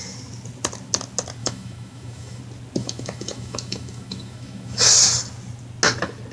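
Light scattered clicks and taps of small plastic toys being handled and set down, with a brief rustle about four and a half seconds in and a sharper click just after it.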